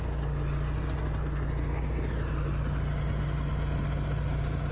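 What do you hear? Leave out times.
High-pressure drain jetter's engine running steadily while the jetter hose works inside a stormwater pipe to clear tree roots, with water rushing out of the drain.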